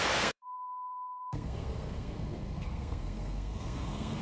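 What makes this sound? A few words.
censor bleep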